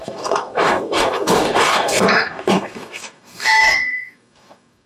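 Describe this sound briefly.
Cardboard box and foam insert being handled, with rubbing and thunks.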